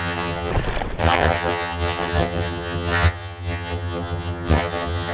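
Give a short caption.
Drop-bar bicycle riding over sand and loose stones: a steady crunch and hiss from the tyres, with sharp knocks and rattles from the bike as it hits bumps.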